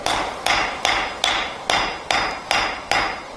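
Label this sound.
anvil hammering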